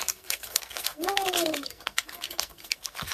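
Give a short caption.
Packaging crinkling and rustling in quick, irregular crackles as it is handled, with laughter and a voice over it.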